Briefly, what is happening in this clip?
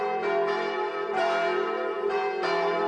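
Church bells ringing in a peal, several bells struck one after another with their long ringing tones overlapping.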